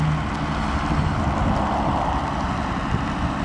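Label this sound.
tractor engine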